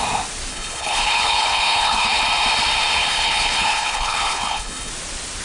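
A person breathing audibly: one breath fades out about half a second in, then a long, steady breath runs from about a second in to nearly five seconds.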